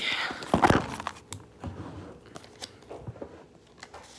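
A small printed cardboard box being torn open at a taped flap: a rustling rip, then a sharp, loud tear about a second in, followed by light scattered handling clicks.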